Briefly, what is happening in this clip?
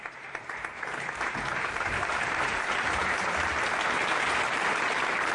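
Concert-hall audience applauding to greet the performers coming on stage.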